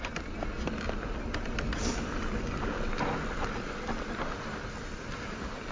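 Mountain bike riding down a dirt singletrack: tyres running over dirt and small rocks, with the bike rattling and clicking over the bumps, and wind rushing across the camera microphone.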